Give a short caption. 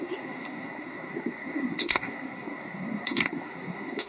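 Computer mouse clicking.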